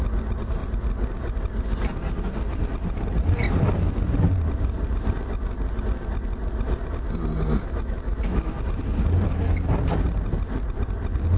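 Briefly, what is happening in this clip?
Freight train running by.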